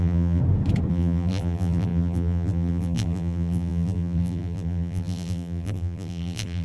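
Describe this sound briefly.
Car interior noise while driving slowly through town: a steady low engine and tyre rumble.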